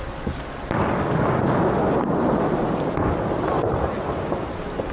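Aerial firework shells bursting at a distance: a sharp bang about a second in, then a rolling noise with several more bangs, the loudest about three seconds in.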